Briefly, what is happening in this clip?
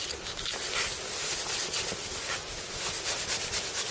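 Adventure Sworn Huntsman hunting knife cutting and scraping at a deer carcass, with gloved hands rubbing the fur: faint, irregular scratching and rustling strokes.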